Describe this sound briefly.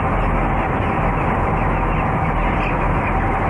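Steady drone of a broiler house's cone exhaust fans, with many broiler chickens calling over it. A few brief higher chick calls stand out now and then.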